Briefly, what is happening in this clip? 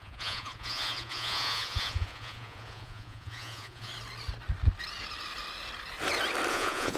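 Small electric RC race buggy's motor and gears whining, the pitch rising and falling with the throttle, over tyre noise on tarmac.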